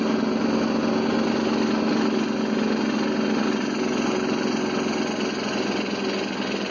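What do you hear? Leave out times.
Scroll saw running with its blade cutting through a wooden sheet.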